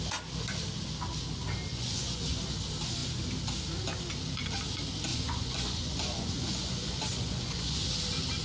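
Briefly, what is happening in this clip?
Food sizzling on a hibachi flat-top griddle, with sharp clicks and scrapes of the chef's metal spatula and knife on the steel as chicken pieces are cut and turned.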